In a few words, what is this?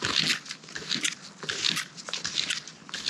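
footsteps in snow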